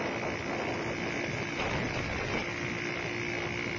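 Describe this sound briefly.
Steady wind rush and road noise from a motorcycle moving at speed, with a faint steady engine hum underneath.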